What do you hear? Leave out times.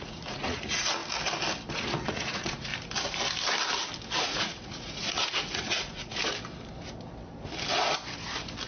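A cardboard record mailer box being wrestled and pulled open by hand.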